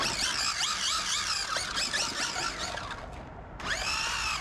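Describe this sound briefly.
Brushless electric motor and drivetrain of a converted 1/5-scale RC truck whining under throttle, running on 6S.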